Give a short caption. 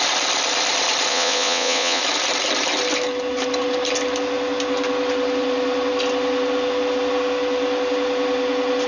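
Sole stitching machine running: its motor hums with a steady tone.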